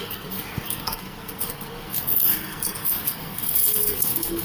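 A small knife cutting wedges from a whole amla (Indian gooseberry) held in the hand, making a run of short crisp clicks as the blade goes through the fruit.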